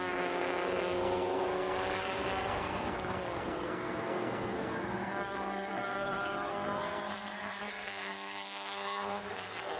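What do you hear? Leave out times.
A pack of Alfa Romeo and Fiat saloon race cars running hard on track, several engines at high revs with overlapping notes rising and falling as the cars pass and change gear.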